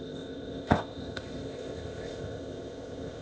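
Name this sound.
hands with dough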